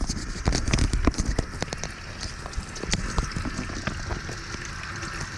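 Tap water running and splashing into a utility sink, used to heat the icemaker's ice-cube grid, with scattered knocks and clatter from handling the grid.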